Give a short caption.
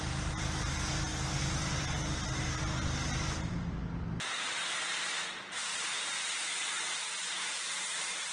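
Pressure washer running steadily with a foam cannon spraying, a hiss over the machine's hum.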